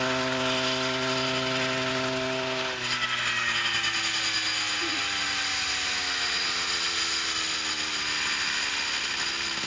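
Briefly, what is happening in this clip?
The 100 cc engine of a homemade coaxial RC helicopter is running with both rotors turning while it sits on its skids.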